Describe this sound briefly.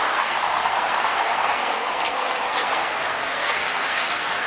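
Water running along a shallow concrete channel, a steady rushing hiss.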